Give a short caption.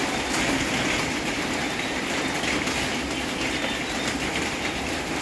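Steady rain falling: a dense, even hiss full of small taps.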